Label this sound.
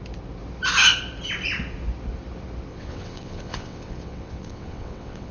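parrot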